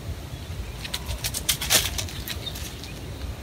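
Dry leaf litter crackling under a red junglefowl rooster foraging: a quick run of faint crackles about a second in, loudest near the middle.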